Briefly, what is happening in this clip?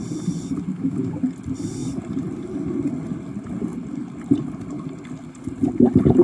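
Muffled underwater water noise, sloshing and gurgling.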